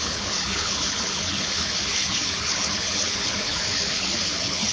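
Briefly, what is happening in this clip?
Sand martin breeding colony: many birds calling at once, their twitters merging into a continuous high chatter.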